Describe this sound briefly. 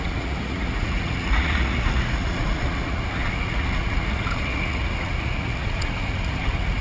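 Water swishing along a plastic kayak's hull as it moves, with wind on the microphone.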